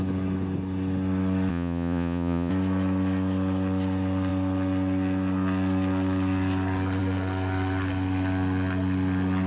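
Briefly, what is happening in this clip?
Single-engine turboprop plane, a Cessna Caravan, taxiing with its propeller turning.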